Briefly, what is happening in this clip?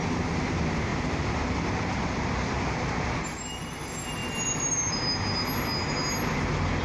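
Diesel engine of a KMB Volvo Olympian three-axle double-decker bus running as the bus pulls away from its stand and passes close by, with surrounding road traffic.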